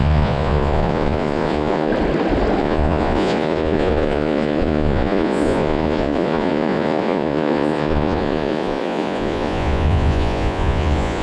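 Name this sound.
river rapids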